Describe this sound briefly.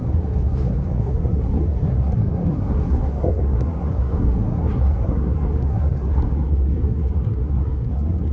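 Airbus airliner's jet engines at takeoff thrust, heard from a window seat inside the cabin.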